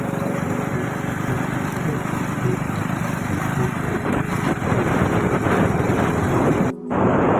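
Small motorcycle engine running while riding, mixed with wind rushing over the microphone. The sound cuts out for a moment near the end.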